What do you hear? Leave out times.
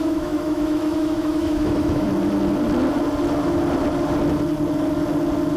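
Quadcopter's brushless motors and HQ 6x4.5 carbon-reinforced propellers whining steadily, heard from the onboard camera.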